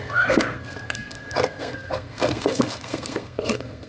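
Knife cutting and piercing holes in a thin cardboard box: irregular clicks, crackles and scratching of the card, with short squeaks as the blade drags through it.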